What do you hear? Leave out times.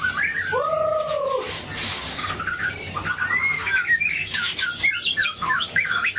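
Several caged songbirds chirping and whistling in quick, overlapping phrases.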